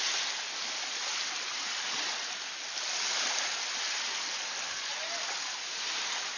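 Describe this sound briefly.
Small waves lapping and washing up onto a beach of coarse coral sand.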